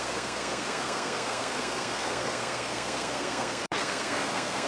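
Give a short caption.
Steady rush of muddy floodwater pouring down over rocks and landslide debris.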